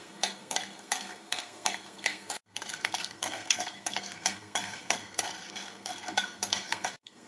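A spatula scrapes and taps against a kadai, stirring dried turkey berries (sundakkai vathal) as they fry in sesame oil, with a light sizzle. The sound cuts out briefly twice.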